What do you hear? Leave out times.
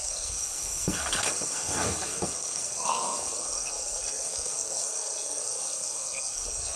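Steady, high-pitched chorus of insects droning.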